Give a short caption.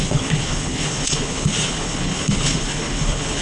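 A few faint, scattered clicks from a computer keyboard and mouse, spaced irregularly.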